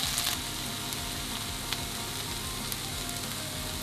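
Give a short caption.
Yakisoba noodles, pork and vegetables sizzling in a hot frying pan with Worcester-based sauce as they are stirred and tossed with a utensil.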